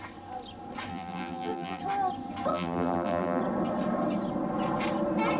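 Children's voices and calls in the first half. From about two and a half seconds in, the steady roar of a twin-engine jet airliner flying overhead, with a held engine whine under it, takes over and swells slightly.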